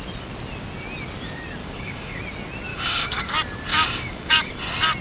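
A goose honking: a run of about seven harsh calls, spaced roughly half a second apart, starting about two and a half seconds in. Faint warbling songbird calls sit underneath.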